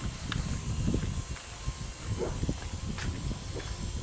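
Wind and handling noise rumbling on a handheld camera's microphone outdoors, with a few faint clicks.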